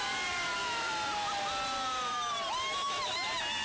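A few people cheering together with long, loud held whoops, several voices overlapping and wavering in pitch.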